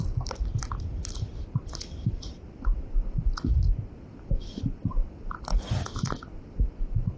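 Raindrops tapping irregularly on the camera and its microphone in storm rain, over a low rumble of wind buffeting the microphone.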